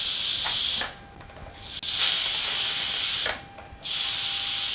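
Steam hissing out of an Instant Pot Duo Crisp's pressure-release valve in three bursts as the release button is pressed and let go, letting the pressure out little by little after pressure cooking.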